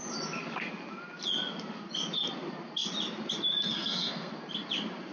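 A string of short, high-pitched animal chirps and squeaks in quick clusters, thickest in the middle and stopping shortly before the end.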